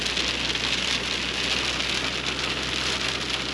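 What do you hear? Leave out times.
Heavy rain beating on the windshield and roof, heard from inside the cab of a moving truck, with the low steady drone of the truck running underneath.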